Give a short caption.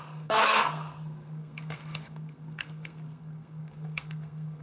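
Twin 180-size brushed DC motors with small propellers whining at high speed.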